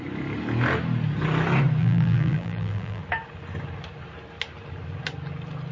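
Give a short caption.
A ladle stirring a simmering stew of chicken livers and gizzards in a steel pot.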